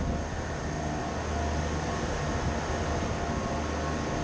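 Steady low mechanical hum of running machinery, with a few faint steady tones above it.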